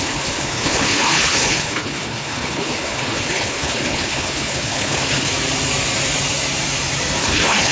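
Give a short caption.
Robot-mounted drill spindle drilling holes in an aluminium roof rail over steady machine running noise.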